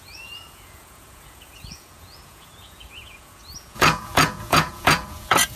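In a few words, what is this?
cleaver chopping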